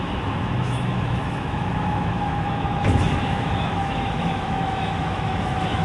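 Running noise heard inside a JR West 207 series electric train: a steady rumble of wheels on rail, with a thin whine from its VVVF inverter and traction motors that slides slowly down in pitch. A single sharp knock comes about two and a half seconds in.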